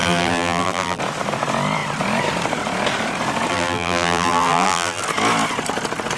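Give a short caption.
Trials motorcycle engines blipping and revving, the pitch rising and falling as the throttle is worked on rock steps.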